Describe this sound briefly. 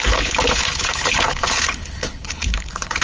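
Fingers crumbling and rubbing loose powdery gym chalk, a soft, dense crackling.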